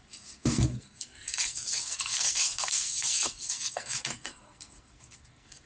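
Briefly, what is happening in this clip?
Cardboard shipping box opened by hand: stop-start tearing and scraping of tape and cardboard flaps, and crinkling of the packing paper inside.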